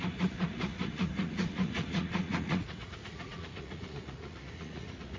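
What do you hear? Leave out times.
Narrow gauge steam saddle-tank locomotive: a soft steady steam hiss.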